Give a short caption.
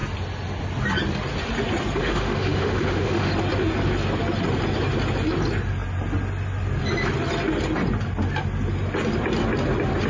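Cat hydraulic excavator moving on its steel tracks, its diesel engine running steadily under load, with repeated clanking and knocking of the track links as the machine travels and turns on gravel.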